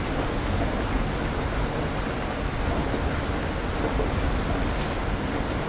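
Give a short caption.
Steady, fairly heavy rain falling on a surface, with occasional sharper drop ticks standing out.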